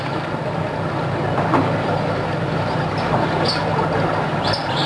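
Steady rushing, rumbling noise with a few brief hissing swells.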